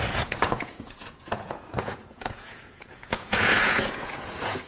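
Utility knife slicing through cardboard: scratchy cutting strokes with small clicks, the loudest stroke about three and a half seconds in.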